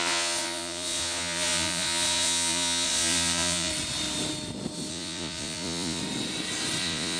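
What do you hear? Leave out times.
Blade 700X electric RC helicopter flying 3D aerobatics.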